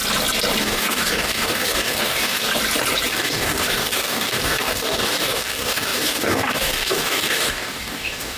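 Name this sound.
broom handles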